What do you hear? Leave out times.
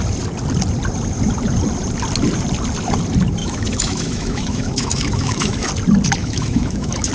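Small fishing boat adrift: water lapping against the hull, with scattered short knocks on the boat over a steady low rumble. A faint, thin high-pitched whine comes and goes.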